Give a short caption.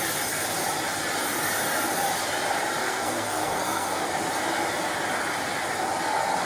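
Steady hissing rush of wort running through the lauter tun's outlet pipework and needle valve during run-off to the kettle.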